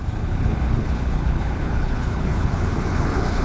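Motorbike riding at low speed, its engine running steadily under wind and road noise on the microphone, while a car overtakes close alongside.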